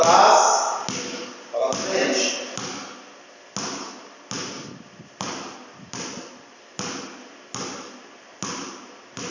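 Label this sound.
basketball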